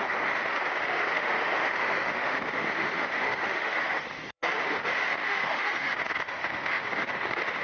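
Steady rush of wind on the microphone from riding a motorbike, with the motorbike running underneath it. The sound breaks off for an instant about four seconds in.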